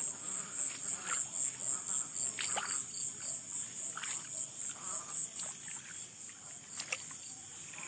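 Crickets trilling steadily in a high, fast-pulsing chorus, with scattered faint short clicks and calls beneath.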